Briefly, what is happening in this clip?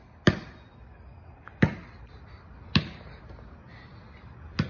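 A basketball bouncing on a concrete driveway.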